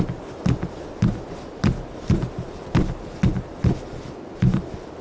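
Footsteps on a hard floor: unhurried, even steps, about two a second.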